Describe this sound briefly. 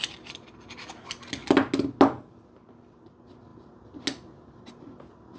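Pocket knives and small metal EDC tools being set down on a tabletop and handled: sharp clicks and light clatters in short clusters, with quieter gaps between them.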